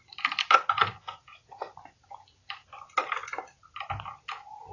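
Plastic twist-on wire nut being screwed onto copper ground wires: faint, irregular small clicks and scrapes as the wires are handled and twisted together.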